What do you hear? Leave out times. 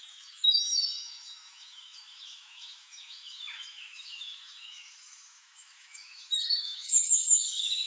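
Songbirds singing in a string of separate phrases of high, fast trills and warbles.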